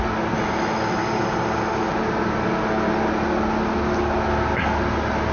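Steady mechanical room hum, with a single short click about five seconds in.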